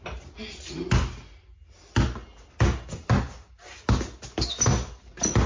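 Basketball dribbled on a bare concrete floor: sharp bounces at an uneven pace, about eight of them, the first a little over half a second in.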